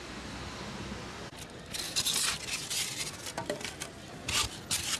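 Foam food trays being handled and set down on dirt ground: several short scrapes and rustles, the first about two seconds in and the last near the end.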